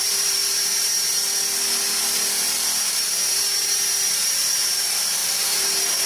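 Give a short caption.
E-Sky Belt CP electric RC helicopter in flight: a steady high-pitched whine from its motor and gearing, with a lower tone that comes and goes as it manoeuvres.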